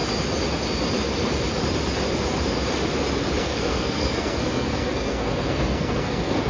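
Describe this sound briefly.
Container freight train passing close by at speed: steady loud rumble and clatter of the wagons' wheels on the rails, with a thin high whine over it for most of the time.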